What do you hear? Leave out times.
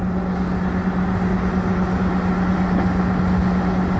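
Fire engine's diesel engine running steadily with a constant low hum, over the wide rushing noise of a large fire.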